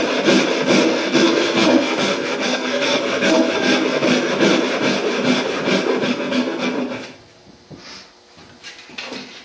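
Handsaw cutting down the tail lines of a hand-cut dovetail in an upright board, rapid even rasping strokes. The sawing stops abruptly about seven seconds in, leaving a few faint knocks of the board being handled.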